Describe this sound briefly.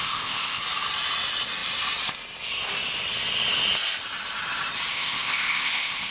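CNC plasma cutter's torch arc cutting 2 mm galvanized steel sheet.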